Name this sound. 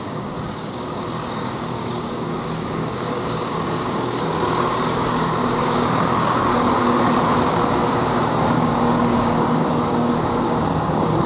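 train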